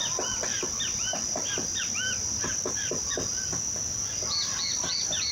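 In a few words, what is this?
woodpecker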